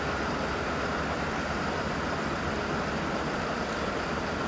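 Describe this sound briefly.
Heavy diesel engine running steadily at close range, with a constant low hum.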